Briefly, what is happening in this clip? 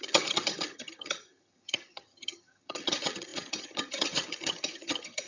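Domestic sewing machine stitching: a few scattered clicks.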